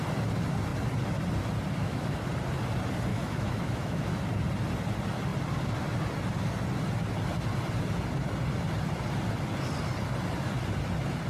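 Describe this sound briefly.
Passenger lake boat's engine running steady at the pier while its propeller churns the water astern: an even low rumble with water wash and no breaks.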